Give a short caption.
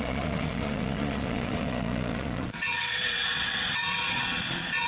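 A 1924 Ford truck's four-cylinder engine running as the truck drives past, growing louder.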